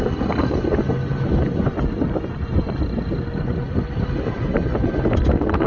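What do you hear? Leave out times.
Wind buffeting the microphone while riding in a small open-sided electric car, over a steady rumble of tyres on the road.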